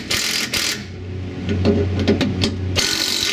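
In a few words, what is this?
power tool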